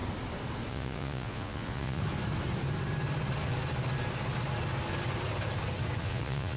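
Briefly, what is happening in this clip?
Roadside street ambience: a steady rumble of traffic with vehicles passing, broken by a few light metal clinks.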